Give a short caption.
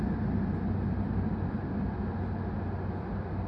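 Cabin running noise of an H5 series Shinkansen train at speed: a steady rumble of wheels and air with a low hum.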